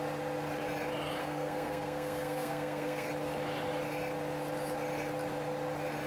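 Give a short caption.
Steady electric machine hum.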